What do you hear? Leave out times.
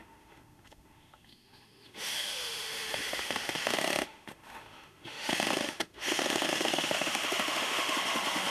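DeWalt cordless drill driving screws into the dog house's panels.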